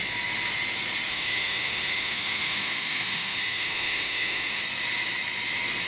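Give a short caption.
Electric grinder running steadily and grinding the steel of a knife blade made from a Heller farrier rasp, the blade throwing sparks; the sound shifts a few times as the blade is pressed on and eased off.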